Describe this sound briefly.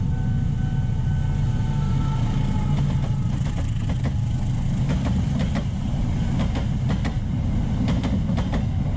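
Passenger train passing close by at a level crossing: a heavy rumble.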